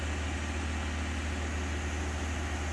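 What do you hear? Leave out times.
Genie S-85 boom lift's engine running steadily while the boom is lowered.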